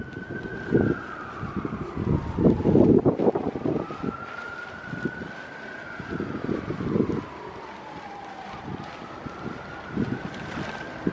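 Emergency vehicle siren wailing, its pitch slowly rising and falling about every five seconds, over footsteps on the pavement and wind on the microphone.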